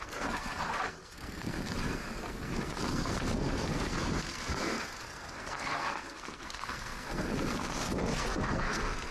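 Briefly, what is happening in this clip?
Specialized Turbo Levo electric mountain bike riding down a rough trail: tyre noise and the bike's clicks and rattles over the ground.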